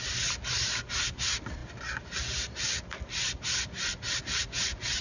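A hand rubbing back and forth over a sheet of cardstock, soft dry brushing strokes about two to three a second, pressing the paper down onto an inked rubber background stamp to take the print.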